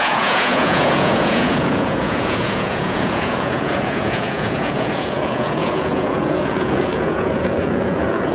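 Twin-engine F-18 jet fighter flying past overhead: loud jet noise, loudest about half a second in, then a steady rumble as it flies away.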